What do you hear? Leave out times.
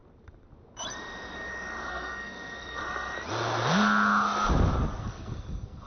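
Electric RC plane's propeller and roughly 3 kW motor running up at launch.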